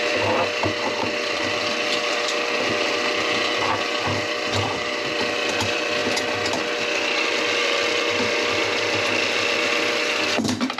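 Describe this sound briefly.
Steady mechanical running noise mixed with water, from clearing a grease-clogged kitchen sink drain line.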